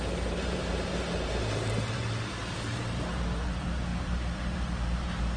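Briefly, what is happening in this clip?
Electric hydraulic pump of a large radio-controlled Caterpillar excavator running with a steady hum while the arm works.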